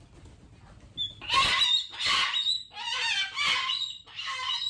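Umbrella cockatoo screaming: about five loud, harsh calls in quick succession, starting about a second in. The screams are its alarm at a dog jumping against the door.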